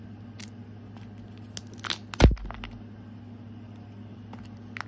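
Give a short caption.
Kinder Joy toy packaging being handled and opened by hand: scattered plastic crinkles and clicks.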